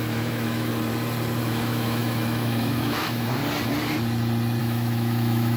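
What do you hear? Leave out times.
Racing pickup truck engines revving and running at a drag-strip start line.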